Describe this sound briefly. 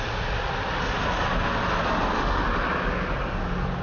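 Road traffic.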